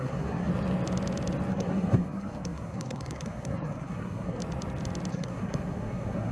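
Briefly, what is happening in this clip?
Ford F550 Super Duty's 7.3-litre V8 turbo diesel running steadily, with a faint whine that drifts slowly up and down in pitch.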